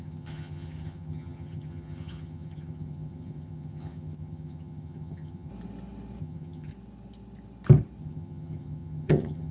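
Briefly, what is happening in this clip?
Close-up chewing and wet mouth sounds of people eating pizza and chicken wings, with many small smacking clicks.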